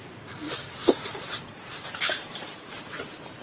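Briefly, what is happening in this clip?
Scattered rustles and soft clicks from a macaque mother and her nursing infant moving close by.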